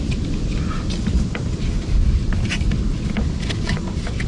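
Scattered light clicks and taps from hands handling and fitting a small plastic camera bracket at a truck cap's brake light, over a low steady rumble.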